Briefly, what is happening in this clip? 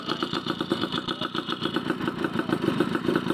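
Yamaha F1ZR's two-stroke single-cylinder engine idling steadily while its carburettor is worked on and adjusted.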